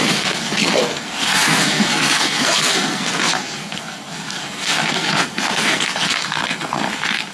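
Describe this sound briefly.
Nylon stuff sacks and plastic bags rustling and crinkling as gear is pulled out and handled, in uneven bursts of crackle and scrape.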